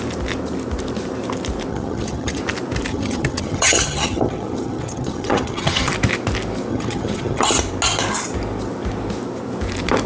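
A metal spoon clinking and scraping against a stainless steel bowl and a metal sheet pan while stuffing is spread onto meat, with many small clicks and a few louder scrapes about three and a half and seven and a half seconds in.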